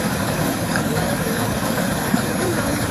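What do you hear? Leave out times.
A bubbler fountain jet splashing steadily into a shallow pond, a constant rushing water noise.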